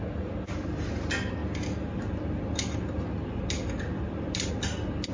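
Steady hum of water refilling the central heating system. Several sharp metallic clicks come at intervals as a gloved hand works the chrome radiator valve.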